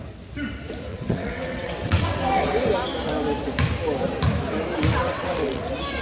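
Basketball bouncing on a hardwood gym floor: several separate bounces from about two seconds in, a player dribbling at the free-throw line before the shot.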